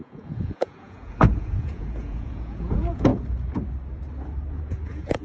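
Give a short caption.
Car door and cabin fittings of a 2024 Chevrolet Monza giving a string of sharp clicks and knocks.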